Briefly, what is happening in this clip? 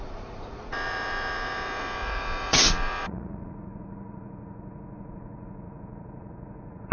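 A nebulizer's small electric air compressor runs with a steady hum while it inflates a condom.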